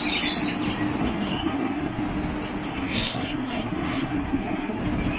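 Graphite pencil scratching on paper in a handful of short sketching strokes, over a steady low hum.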